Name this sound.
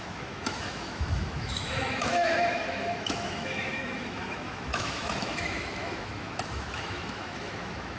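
badminton racket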